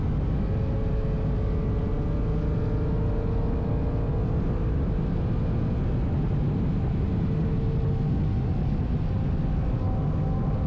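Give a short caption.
Honda NT1100's parallel-twin engine running at highway speed, its pitch slowly rising and falling with the throttle, over a heavy rush of wind and road noise.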